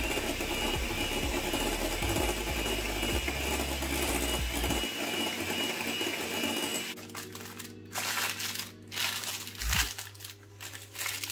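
Electric hand mixer running steadily with a thin high motor whine, its beaters whisking cream in a glass bowl; it stops about six and a half seconds in. Then irregular crinkling of baking parchment being handled.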